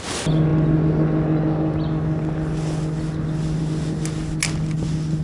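A boat motor humming steadily at one constant pitch, starting about half a second in, with a single sharp click shortly before the end.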